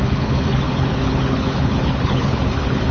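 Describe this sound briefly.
Steady low mechanical hum at one constant pitch, over a faint even outdoor background noise.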